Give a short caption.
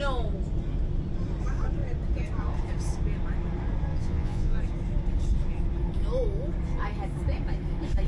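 Steady low rumble inside a high-speed commuter train's carriage as it runs along the line, with faint voices of passengers now and then.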